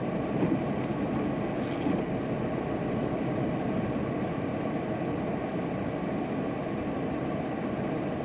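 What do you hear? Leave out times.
Vehicle engine and tyres working through deep snow.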